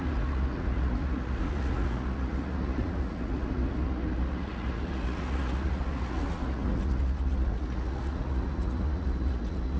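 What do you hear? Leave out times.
Steady road and engine rumble of a car driving through city traffic, heard from inside the car.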